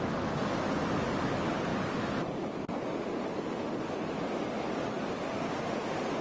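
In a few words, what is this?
ocean surf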